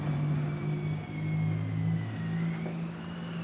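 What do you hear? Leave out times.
A steady low hum like a motor or engine running, with a faint high whine that slowly wavers in pitch.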